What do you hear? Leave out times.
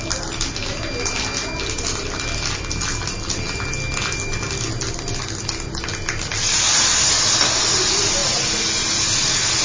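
Whole spices and a dried red chilli crackling in hot oil in a small aluminium kadai, a patter of small pops over a light hiss.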